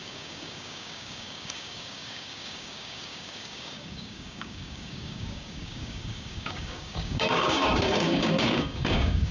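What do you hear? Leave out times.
Rice and broth bubbling in a large clay pot, a low steady hiss.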